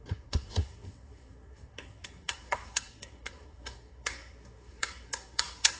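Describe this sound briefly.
Flour-tortilla dough being pressed by hand and rolled out with a wooden rolling pin on a countertop: scattered taps and knocks of hands and pin against the counter, several louder thumps among them, over a steady low hum.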